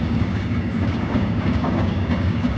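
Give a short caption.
A train running past, its wheels rumbling and clacking over the rail joints in a steady stream.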